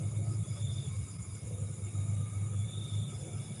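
Outdoor night ambience: a steady low rumble, with a faint high insect trill that comes and goes twice.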